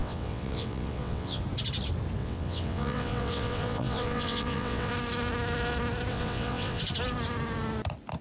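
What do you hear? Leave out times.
Honeybees buzzing as they forage on blueberry flowers.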